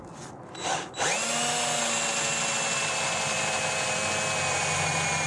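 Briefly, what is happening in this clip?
Power drill with a twist bit boring through the steel floor pan of a 1960s Morris Minor. It runs in two long stretches.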